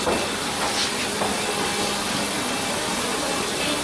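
Steady rushing hiss of airport apron and aircraft noise around a parked airliner at the gate, with one sharp knock about a third of a second in.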